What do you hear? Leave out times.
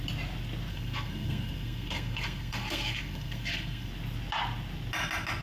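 Metal utensils stirring and scraping in frying pans of sautéed spinach and frying chicken.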